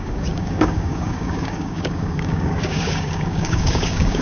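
Wind buffeting the microphone over a steady low rumble and water sloshing at the side of the boat, with one sharp knock just under a second in. From about three seconds in, splashing as a mahi-mahi thrashes at the surface on the gaff.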